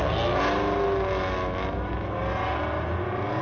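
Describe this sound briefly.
Mazda MX-5 race car's four-cylinder engine under hard acceleration on track, its pitch climbing and stepping with the gears.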